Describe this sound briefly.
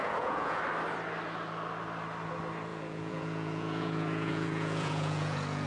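Motor vehicle engine running with a steady hum.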